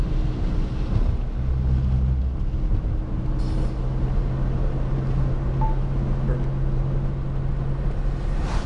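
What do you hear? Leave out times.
Car interior road noise while driving on a wet road: the engine running and tyres on wet pavement, a steady loud rumble.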